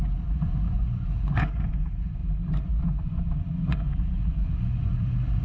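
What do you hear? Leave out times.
Volkswagen Golf Mk2 driving off road: a steady low engine and road rumble, with irregular knocks and rattles from the car jolting over rough ground.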